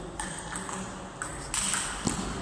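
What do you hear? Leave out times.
Table tennis rally: the ball clicking sharply off the paddles and the table in a quick, irregular series of hits.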